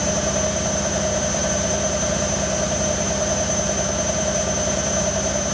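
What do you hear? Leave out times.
Zanussi FL 1234/A front-loading washing machine on a short spin during its delicates wash, the motor holding a steady speed with a constant high whine over a low hum.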